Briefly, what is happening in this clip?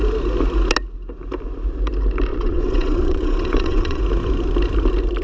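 Steady wind noise on the microphone of a camera riding a mountain bike fast down an asphalt road, with tyre and road rumble and scattered clicks and rattles from bumps in the surface.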